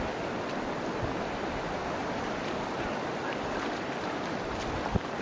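Steady rush of whitewater rapids, with a single sharp knock about four and a half seconds in.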